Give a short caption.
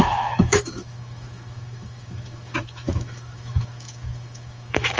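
Sparse light clicks, taps and scrapes as hands fit and tighten the glass dome and finial of an RV ceiling light fixture, with a few louder scraping knocks along the way.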